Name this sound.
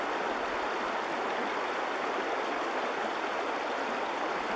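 stream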